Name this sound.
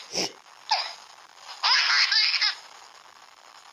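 baby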